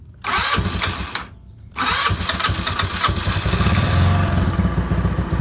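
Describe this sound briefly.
GY6 150cc long-case single-cylinder four-stroke scooter engine being started.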